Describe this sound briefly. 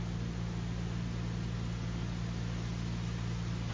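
Tandem grain truck's engine running steadily while driving, a low rumble.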